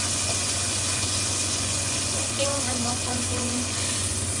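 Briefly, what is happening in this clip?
Chuck eye steak sizzling in hot oil in a deep frying pan, worked with a metal meat fork.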